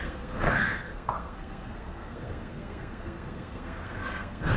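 Yamaha MT-15 motorcycle running at low speed with a steady low rumble. There are two brief rushing noises, one about a second in and one near the end.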